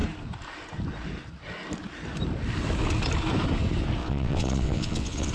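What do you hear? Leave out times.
Mountain bike running fast down a dirt singletrack: wind rushing over the camera microphone and tyres rolling on dirt, swelling and easing with speed, with scattered short clicks and rattles from the bike.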